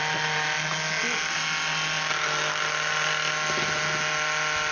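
Ryobi cordless sander running steadily with an even motor hum as it is pressed on and worked along a plywood edge.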